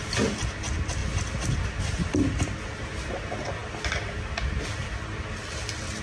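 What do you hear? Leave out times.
Stone pestle knocking in a granite mortar while chili and shrimp-paste dip is pounded: a few separate knocks.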